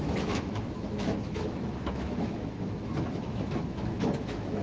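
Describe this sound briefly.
Dodge M37 truck's flathead inline-six engine running at low revs as the truck crawls over rocks, with the body and wrecker gear clanking and rattling.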